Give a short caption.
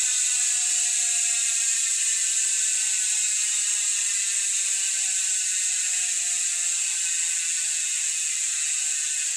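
e*thirteen SL rear hub freewheeling as the spun wheel coasts: a fast, even ratchet buzz of the freehub pawls that slows down steadily.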